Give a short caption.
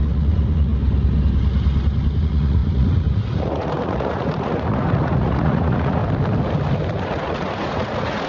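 A 1942 Waco biplane's radial engine runs with a steady low hum.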